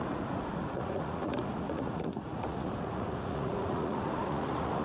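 A few short knocks and clicks over a steady background, the loudest about two seconds in, then a sharp thump at the very end.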